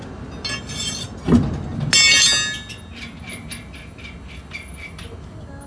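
Light clinking and jingling of small hard objects, loudest in a ringing cluster about two seconds in, with a dull knock just before it and a run of lighter ticks afterwards.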